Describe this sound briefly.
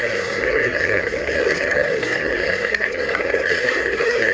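Steady rush of wind and road noise on the microphone of a handlebar-mounted camera while a road bike is ridden along, with a few faint ticks scattered through.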